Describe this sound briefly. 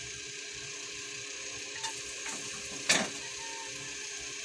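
A steady low hiss.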